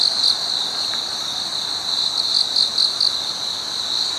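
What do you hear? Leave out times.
Background insects chirping in a steady high chorus.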